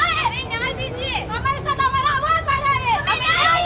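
Women's raised voices calling out, high-pitched and continuous, over a steady crowd murmur.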